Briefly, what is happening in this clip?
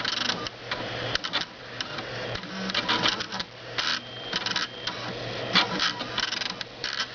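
Stepper motors of a homemade CNC laser engraver driving the laser head in short, jerky moves: a rapid, irregular buzzing and clicking over a steady low hum.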